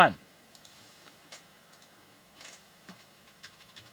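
A few faint, scattered clicks in near silence: trading cards and their plastic holders being handled on a table.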